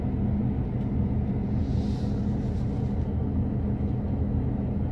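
Steady low hum inside the cabin of a Mercedes E-Class W213 with its systems running, with a faint click near the end.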